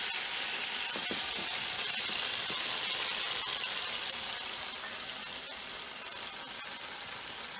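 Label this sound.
frying batter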